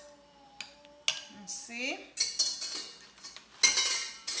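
Kitchen clatter from hands working herb butter out of a glass bowl and onto a turkey in a disposable aluminium foil roasting pan. A few sharp clinks come in the first second and a half, then crinkling rattles of the foil pan, loudest near the end.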